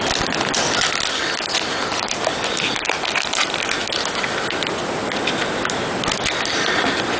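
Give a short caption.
Crinkling, rustling and clicking as trading cards and their packet wrapping are handled by hand.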